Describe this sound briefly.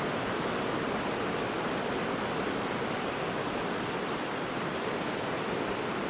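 Small sea waves breaking and washing in over a shallow sandy beach.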